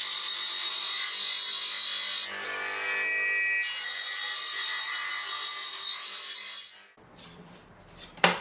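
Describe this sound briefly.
Table saw ripping wood into strips.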